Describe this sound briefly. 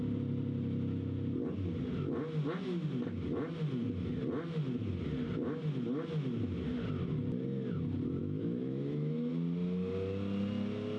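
Triumph Tiger Sport 660's inline three-cylinder engine, breathing through a Scorpion stainless full exhaust system, run on a dyno. It starts with a string of quick throttle blips.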